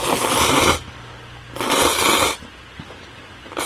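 Noodles in spicy broth slurped in through the lips three times: a long slurp over the first second, a shorter one about two seconds in, and a brief one near the end.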